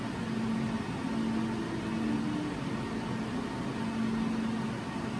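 Steady rushing noise of rack server and storage cooling fans running, with a low hum underneath.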